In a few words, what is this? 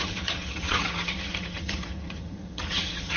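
paper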